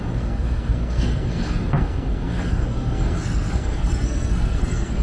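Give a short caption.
City street ambience: a steady low rumble of road traffic.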